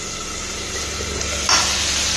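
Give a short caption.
Cubed potato, pumpkin, papaya and carrot sizzling steadily as they fry in mustard oil in a kadai.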